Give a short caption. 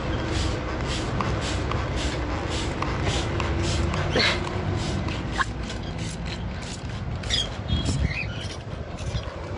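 Indian ringneck parakeets giving a few short, scattered calls.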